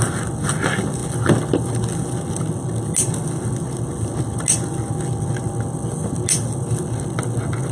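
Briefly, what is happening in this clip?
Soft rustling and crinkling of deco mesh being pulled open by hand.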